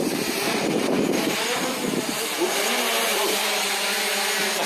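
Small quadcopter drone's propellers whining in flight. Their pitch wavers about two and a half seconds in, then holds steady.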